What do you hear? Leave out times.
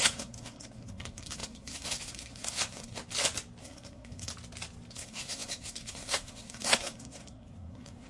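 Shiny plastic trading-card pack wrappers crinkling and tearing in gloved hands as packs are opened, in irregular crackles throughout.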